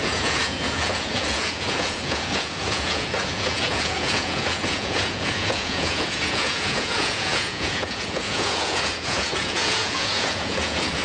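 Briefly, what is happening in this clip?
Freight train of covered hopper wagons rolling past close by. A steady loud rumble of steel wheels on the rails, with frequent clicks as the wheels pass over the rail joints.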